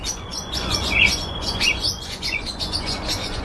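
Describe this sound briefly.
Caged finches, siskins among them, chirping and twittering over one another: a continual run of short, high calls and trills with no break.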